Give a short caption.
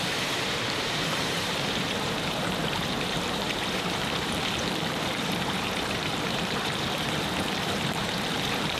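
River water flowing steadily in a continuous rushing babble.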